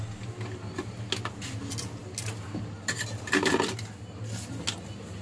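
Small metal hand tools and a phone circuit board handled on a workbench: scattered light clicks and scrapes, with a louder rattle about three seconds in, over a steady low hum.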